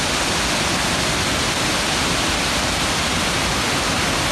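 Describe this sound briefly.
Large waterfall crashing onto rocks close by, a loud, steady rushing noise.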